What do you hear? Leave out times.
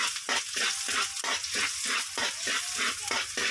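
Garlic and onions sizzling in hot oil in a wok.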